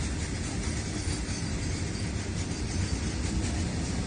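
Freight train of open steel wagons rolling past on the rails: a steady noise of wheels running on the track.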